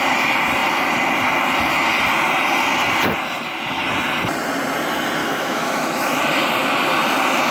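Gas torch flame blowing steadily into a ceramic melting dish, melting borax flux into a glaze. It dips briefly in level a little over three seconds in, then carries on.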